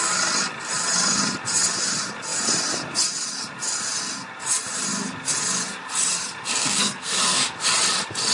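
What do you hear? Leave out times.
A hand-held turning tool cutting a wooden blank spinning on a lathe: a rough scraping hiss of shavings peeling off in quick, uneven strokes.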